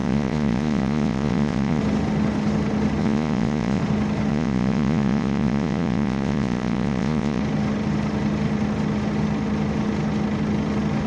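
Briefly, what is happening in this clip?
Scania double-decker bus heard from inside: the engine idles with a steady hum while the cooling fan runs.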